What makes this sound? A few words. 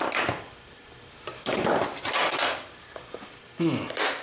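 cordless drill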